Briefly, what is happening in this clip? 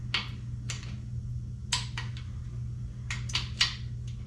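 Craftsman click-type torque wrench ratcheting and clicking over and over as the small-block Chevy's main cap bolts are run down and torqued to 30 lb-ft, the first of three torque passes. A steady low hum runs underneath.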